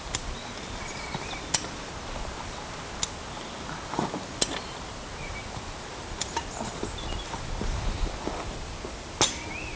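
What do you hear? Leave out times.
A Hi-Lift farm jack being worked by hand, one sharp metal clack per handle stroke.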